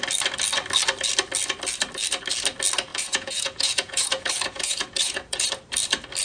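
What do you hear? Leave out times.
Hand socket ratchet clicking quickly and evenly as a long mounting screw is run in on a motorcycle starter solenoid.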